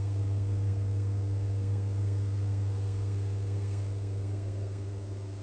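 Steady low hum of room equipment in a small tiled shower room, with fainter higher steady tones above it and no change in pitch.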